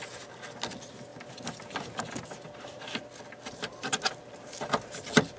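Plastic clicks and rustling as a wiring harness and its plastic clip are handled and pushed up into place under a car dashboard, with one sharp click about five seconds in.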